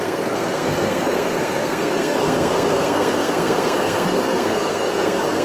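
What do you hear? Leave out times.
Handheld hair dryer blowing steadily, a constant rush of air with a faint high whine.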